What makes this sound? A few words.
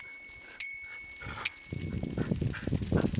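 bicycle bell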